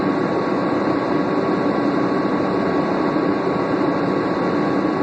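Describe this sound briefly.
Cabin sound of a 2001 New Flyer C40LF transit bus standing still, its repowered Doosan CNG engine idling under the rush of the air conditioning. The hum is steady, with a constant high whine riding on top.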